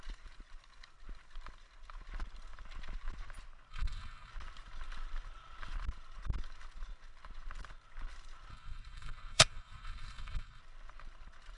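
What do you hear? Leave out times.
Mountain bike descending a dirt forest singletrack: constant rattle and clatter from tyres over roots and stones and from the bike, with low wind rumble on the microphone.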